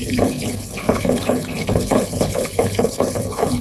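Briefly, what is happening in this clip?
Water poured onto matcha powder in a ceramic bowl, and the tea whisked briskly with a bamboo chasen, a fast run of wet scratching strokes.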